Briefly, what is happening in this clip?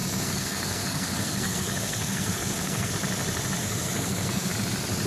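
Homemade belt-driven grain-suction blower, powered by an electric motor, running steadily while pulling grain through a ribbed suction hose. It makes a loud, even hum with a hiss over it.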